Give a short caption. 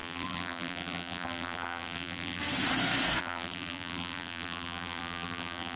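Small engine of a three-wheeled motor tricycle running as it drives up and slows.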